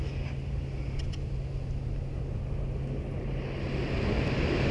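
Steady wind rumble on the microphone with the wash of beach surf, swelling near the end. Two faint clicks come about a second in.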